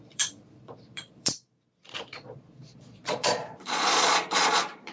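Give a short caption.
Metal scraping, rubbing and clunking as a rusty round workpiece is handled and clamped into a metal lathe's chuck.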